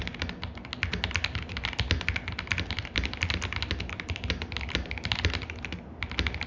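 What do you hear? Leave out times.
Continuous fast typing on a KBD67 Lite R2 mechanical keyboard with a polycarbonate plate, lubed KTT Peach linear switches and Durock V2 stabilizers: a dense run of keystrokes with a few brief pauses.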